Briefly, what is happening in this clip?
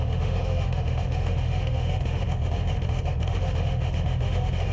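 Exhaust of a 2015 Camaro SS's 6.2-litre V8, fitted with a TSP Stage 1 VVT cam, 1 7/8 long-tube headers and a Borla ATAK axle-back, running steadily as the car cruises.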